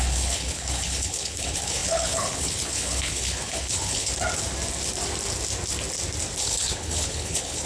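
Water from a garden hose spraying and pattering down onto leafy shrubs and soil, a soft steady spatter.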